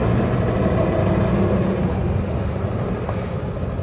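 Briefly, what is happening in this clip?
A compact tractor's engine running steadily at work, with a faint whine over it.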